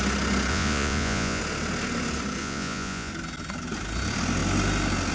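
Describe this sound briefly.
Diesel engine of a loaded Hino 300 dump truck running as the truck pulls slowly across soft dirt, its engine note rising and falling several times.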